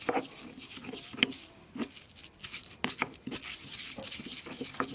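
Stone pestle pounding and grinding garlic with salt and cumin in a stone mortar: irregular knocks of stone on stone mixed with wet scraping, one strike about one and a half seconds in louder than the rest, as the garlic is worked toward a paste.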